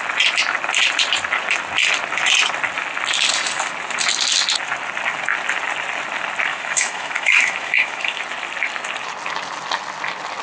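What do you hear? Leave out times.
Saucepan of instant noodle soup boiling.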